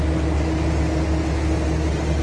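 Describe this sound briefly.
Steady low mechanical drone with a constant hum tone over it, unchanging throughout.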